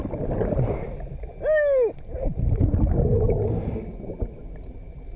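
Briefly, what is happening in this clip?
Scuba regulator breathing heard underwater.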